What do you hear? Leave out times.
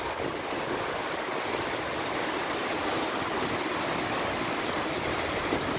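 Foaming wake churning behind a ship's stern, with wind buffeting the microphone.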